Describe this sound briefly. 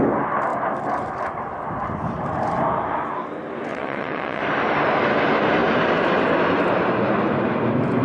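Jet noise from a formation of BAe Hawk jet trainers passing overhead.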